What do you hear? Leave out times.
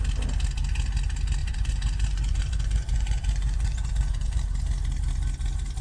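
A 1978 Ford Econoline 150 camper van's engine running steadily at idle.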